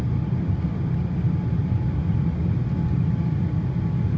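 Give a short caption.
Cabin noise inside a Boeing 787-8 airliner on final approach: a steady low rumble of the engines and the airflow over the wing with its flaps extended, with a faint steady tone above it.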